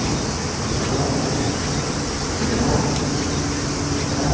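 Outdoor ambience: a steady low rumble under a continuous high insect drone, with a faint high chirp pulsing about once a second. A faint steady hum joins about three seconds in.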